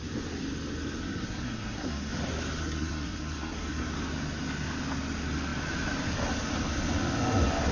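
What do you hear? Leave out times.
Land Rover Discovery's engine running as the 4x4 crawls over a rutted, rocky off-road track.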